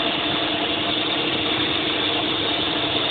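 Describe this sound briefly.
A steady mechanical hum with a faint low drone, engine-like, that holds level throughout.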